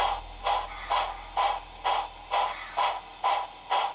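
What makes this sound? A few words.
model steam locomotive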